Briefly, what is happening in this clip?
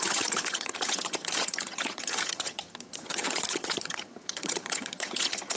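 Clear plastic film bag of cheese-flavoured snack biscuits being crinkled and squeezed by hand: irregular plastic crackling with a few brief pauses.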